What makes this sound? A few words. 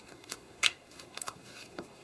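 slime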